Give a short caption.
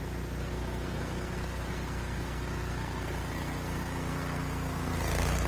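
Ariens RapidTrack Platinum 28-inch SHO two-stage snowblower running steadily in deep snow.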